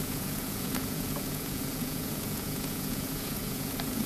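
Steady hiss with a low hum beneath it, unchanging throughout: the background noise of an old film soundtrack, with no distinct event.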